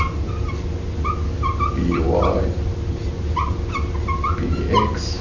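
Dry-erase marker squeaking on a whiteboard as it writes, a string of short, high chirps in quick bursts.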